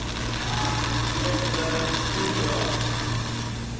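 Electric mixer grinder running, grinding a red chilli spice paste with a little water in its jar; the motor stops just before the end.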